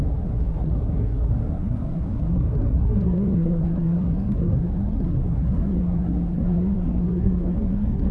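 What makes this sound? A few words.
car engine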